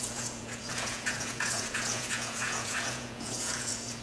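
Wet gluten-free bread dough being stirred quickly in a stainless steel mixing bowl: irregular wet stirring strokes and scrapes of the utensil against the bowl. A low steady hum runs underneath.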